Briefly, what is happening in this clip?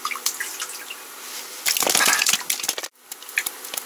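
Wet clicks and handling noises of a freshly caught ripus being taken off the hook by hand.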